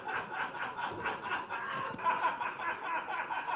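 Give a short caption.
Men laughing together after a joke, in a quick, rapid ha-ha rhythm.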